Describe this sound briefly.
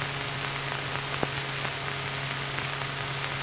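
Steady hiss with a low hum from an old film soundtrack.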